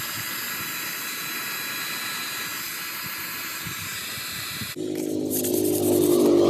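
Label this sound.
spray can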